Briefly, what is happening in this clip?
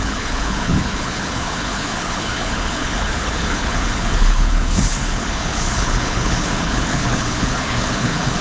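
Steady hum and rush of tunnel car wash machinery.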